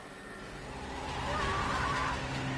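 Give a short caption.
A car's engine running with its tyres skidding and squealing on a rain-soaked road, over steady heavy rain.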